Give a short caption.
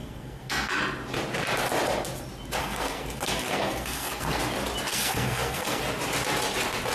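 Utility knife blade cutting and gouging through a thick block of black foam, with chunks being torn out.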